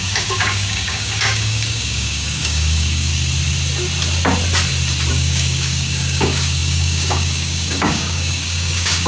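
Scattered short metallic clicks and knocks, about seven in all, as suspension parts and a long bolt are handled to line up the upper control arm, over a steady low hum.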